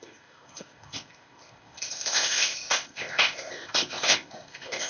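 Trading cards being handled: sliding and flicking against each other and tapped onto a pile. After a nearly quiet start there is a string of light swishes and clicks from about two seconds in.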